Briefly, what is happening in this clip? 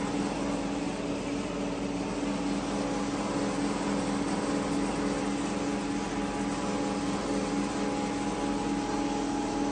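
CNC high-speed wire straightening machine running.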